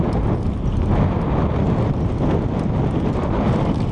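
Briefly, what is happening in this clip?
Wind buffeting a GoPro's microphone while a mountain bike rolls along a rough dirt trail, a steady low rumble with scattered clicks and rattles from the bike over the bumps.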